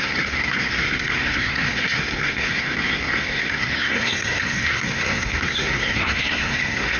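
Running shoes slapping on an asphalt road as a stream of race runners passes close by, many irregular footfalls over a steady background hiss. A thin, steady high tone joins about four seconds in.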